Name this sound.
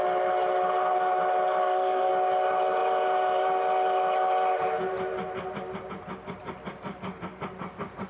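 steam locomotive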